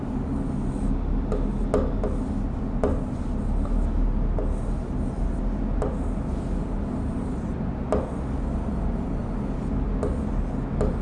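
Marker pen rubbing and scratching on a board as a diagram is drawn, with a short tick every second or two as the tip meets the surface. A steady low hum runs underneath.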